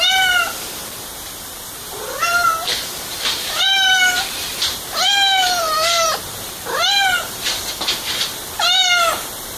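Tabby cat meowing about six times in a row, each meow rising then falling in pitch, one near the middle drawn out longer than the rest. The cat is calling for the faucet to be turned on so she can drink, as her owner reads it.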